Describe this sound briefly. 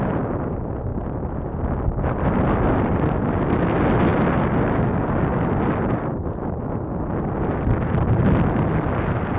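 Loud wind buffeting the microphone of a camera carried through the air in flight.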